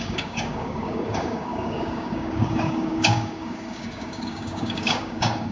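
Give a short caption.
Komatsu PC200 hydraulic excavator's diesel engine running under load with a steady hum as it digs mud. Sharp clanks come several times.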